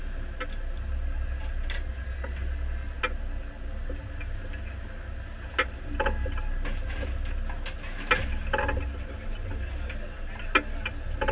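Steady low rumble aboard a fishing boat at sea, with scattered sharp clicks and knocks, most of them bunched about seven and a half to eight and a half seconds in.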